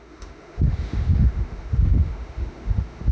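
Low, dull handling bumps and rumbles as a plastic model ship section is turned over in the hands, with a faint click about half a second in.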